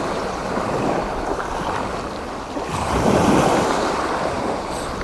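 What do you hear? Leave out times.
Sea waves washing onto a beach.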